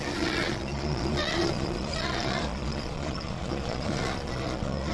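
Heavy cargo truck's diesel engine running steadily as the truck drives slowly past on a dirt road.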